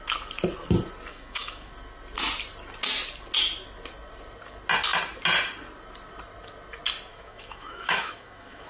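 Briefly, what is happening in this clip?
A person eating pounded yam fufu with black soup and goat meat by hand.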